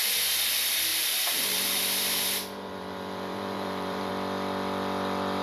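Compressed air hissing out loudly, with the VEVOR 2-900F8 oil-free air compressor's 900-watt motor starting about a second in; the hiss stops abruptly about a second later, leaving the compressor running with a steady hum.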